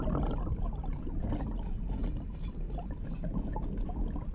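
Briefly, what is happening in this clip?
Egret Baits Ghost Walker topwater lure being walked across the surface, heard from underwater in a swimming pool: a steady low churn of water with a run of quick, faint clicks from the lure. Its underwater sound is better than average but not spectacular.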